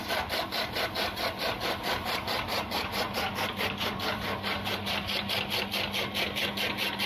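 Electric chaff cutter chopping green fodder stalks: an even, steady chopping rhythm of about four cuts a second over a steady motor hum.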